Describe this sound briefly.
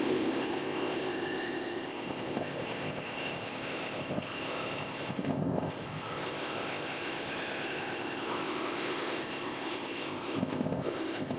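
Jet airliner engines running steadily at the airport: a constant rush of engine noise with a few faint steady whining tones.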